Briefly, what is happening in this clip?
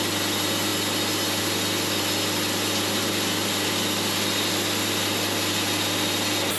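Wood-Mizer Super 70 band sawmill running steadily, its engine humming under the hiss of the band blade cutting through a log.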